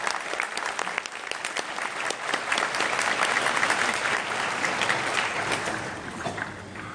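Audience applauding: dense clapping that thins out and fades away over the last couple of seconds.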